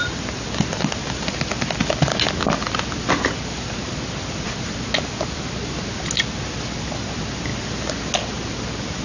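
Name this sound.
toys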